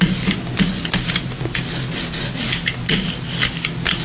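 Scattered light clicks and taps at an irregular pace, over a faint steady low hum.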